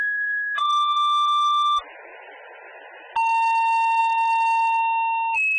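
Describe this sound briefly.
Fire dispatch paging tones over the radio: a run of two-tone pages, each a pair of steady beeps at different pitches, toning out several stations one after another. Short bursts of radio hiss separate the pages.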